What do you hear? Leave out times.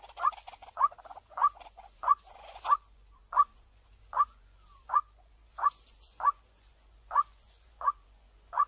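White-breasted waterhen calling.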